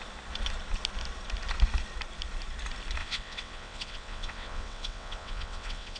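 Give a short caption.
Mountain bike running fast down a dirt trail: wind buffeting the microphone with a rumble that rises and falls, tyres on dirt and gravel, and frequent clicks and rattles from the bike over bumps.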